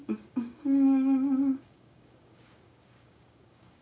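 A woman humming briefly: three short notes, then one held, slightly wavering note lasting under a second.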